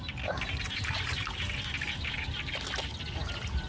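Hands working in shallow muddy water, picking snails out of it: a run of small splashes, trickles and drips as water runs off the hands and the lifted snails.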